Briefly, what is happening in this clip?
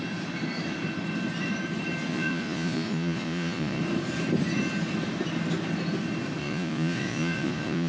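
Freight train cars (tank cars, an autorack and covered hoppers) rolling past on the rails at a steady speed: a continuous rumble with light clicks over the rail joints. High steady ringing tones fade in and out over it.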